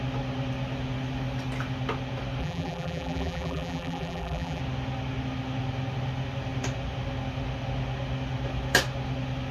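A steady mechanical hum, like a fan running, with a few light metallic clicks from pliers working the master link clip of a dirt bike's drive chain, and one sharper click near the end.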